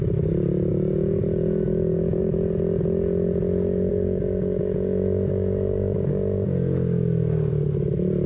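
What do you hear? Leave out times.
Honda 50 mini bike's 49cc single-cylinder four-stroke engine running as it rides along.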